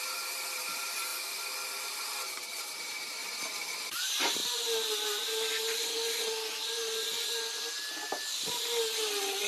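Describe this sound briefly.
A bandsaw cutting a thick pine block.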